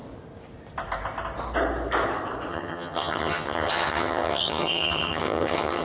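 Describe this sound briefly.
Table tennis balls ticking against tables and bats in a rapid, irregular run of sharp clicks, with a few short high squeaks mixed in.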